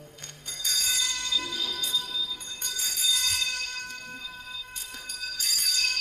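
Altar bells rung during the elevation of the host in three main bursts, about a half, two and a half and five and a half seconds in, each ringing on with long steady tones.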